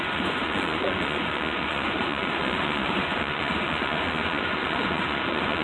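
A string of gravel hopper cars rolling slowly along the track, giving a steady rolling noise, with one brief sharper sound about a second in.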